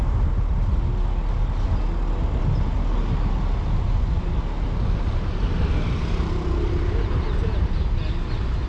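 Wind buffeting the microphone of a moving vehicle, with road rumble: a steady, even, low rumble.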